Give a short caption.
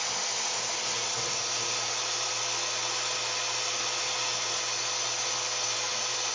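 Festool Rotex RO 90 sander running steadily with its triangular delta pad, sanding into the corners and slats of a wooden chair.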